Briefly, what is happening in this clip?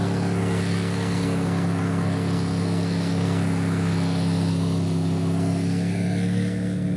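Snowcat engine running steadily as the machine drives over snow.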